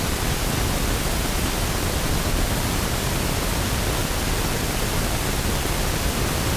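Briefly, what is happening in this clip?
Steady, even hiss of recording noise with no other sound.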